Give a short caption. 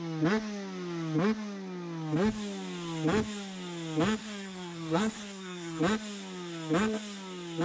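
TM SMR 125 carburetted two-stroke supermoto engine revved hard while standing still.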